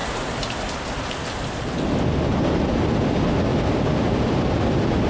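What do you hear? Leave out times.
Water falling and splashing down a rock face.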